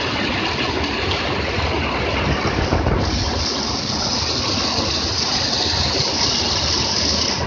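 Storm floodwater rushing and churning down a roadside drain channel in heavy rain runoff, a steady rush of water.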